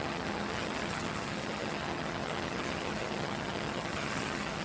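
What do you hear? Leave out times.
Steady rush of airflow over the microphone in flight, with a faint, even low hum underneath.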